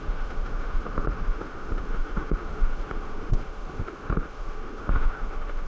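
Bicycle tyres rolling fast over an asphalt pump track, a steady rolling noise with low rumble, broken by sharp knocks and rattles from the bike over the rollers about once a second, the loudest about three seconds in.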